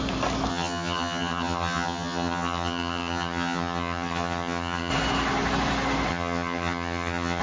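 Seattle's Best Coffee vending machine dispensing hot chocolate into a paper cup: a steady machine hum under the hiss of the pouring stream. A short high beep repeats about every two seconds through the first part.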